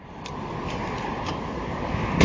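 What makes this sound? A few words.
car trunk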